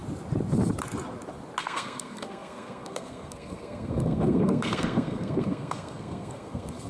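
Scattered sharp cracks of baseball bats hitting balls in tee batting, at irregular intervals, over the voices of onlookers, which are loudest about four seconds in.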